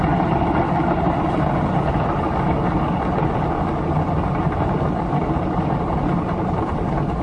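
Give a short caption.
Small home-built gamma Stirling engine running steadily, a continuous mechanical whirr from its flywheel, connecting rods and pistons.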